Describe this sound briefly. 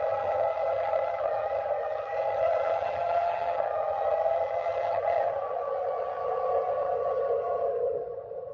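Steam locomotive's chime whistle blown in two long blasts, several tones sounding together.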